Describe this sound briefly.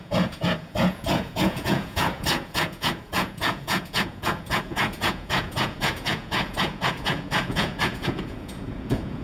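Exhaust beats of GWR 5700-class pannier tank steam locomotive L94 pulling its train away, with steam hiss.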